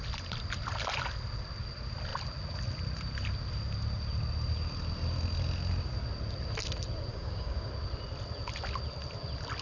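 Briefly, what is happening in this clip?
Muddy water sloshing as a person wades through a flooded rice paddy, dragging a wooden leveling plank on a rope through the mud, with a few sharp clicks along the way. A steady thin high-pitched whine sits under it.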